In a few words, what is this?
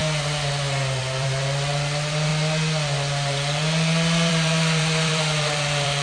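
chainsaw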